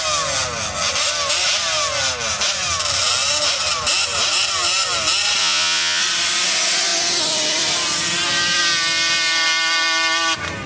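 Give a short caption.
Sand-drag ATV engines revving hard at the starting line, their pitch swooping up and down again and again.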